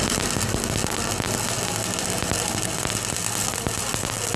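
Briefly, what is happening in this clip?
Stick welding arc on thin steel square tube, likely with a 6013 electrode, crackling and sputtering.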